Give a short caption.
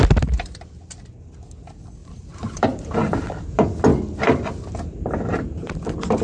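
Small metallic clinks, knocks and scrapes of a power steering pump and its hoses being handled and worked up through a truck's chassis.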